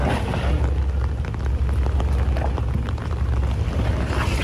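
Toyota 4Runner crawling over rocks at low revs, its engine a steady low rumble under the irregular crunching and popping of tyres and stones on loose rock, with a louder crunch near the end.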